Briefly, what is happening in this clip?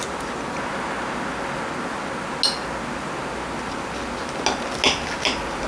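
Knife, fork and a small glass syrup pitcher clinking against a ceramic plate and table.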